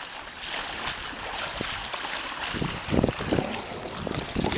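Wind buffeting the microphone over small waves lapping at a stony lakeshore, with a kayak paddle dipping into the water as the boat comes in. Stronger low gusts hit the microphone about three seconds in and again near the end.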